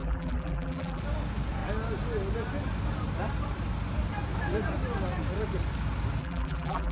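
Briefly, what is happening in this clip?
Flatbed tow truck's engine running steadily while an SUV is loaded onto its bed, with men's voices talking now and then over it.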